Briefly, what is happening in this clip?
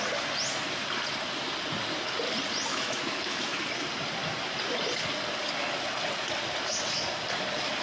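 River water trickling and gurgling steadily past a wooden canoe as it glides along, with scattered small ticks and drips.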